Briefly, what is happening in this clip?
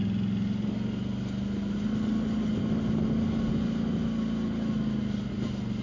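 Quad (ATV) engine running at low revs while being ridden slowly over rough gravel ground, its note shifting a few times with the throttle.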